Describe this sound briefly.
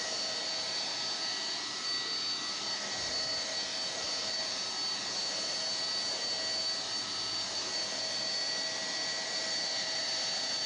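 Mondial Turbo Cycle 1100 W stick vacuum cleaner running steadily while vacuuming a thick shag rug: a constant rush of air with a high, steady motor whine.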